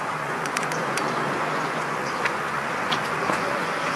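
Steady outdoor background noise with a faint low hum and a few faint ticks.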